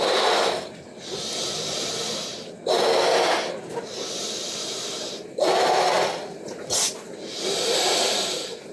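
A latex balloon being blown up by mouth: four short, loud breaths, each followed by a longer, quieter stretch of blowing into the balloon. A brief click comes about two thirds of the way through.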